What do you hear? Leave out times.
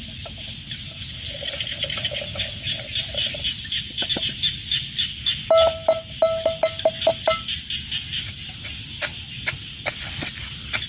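Wooden pestle pounding chilies, garlic, lime and salt in a wooden mortar.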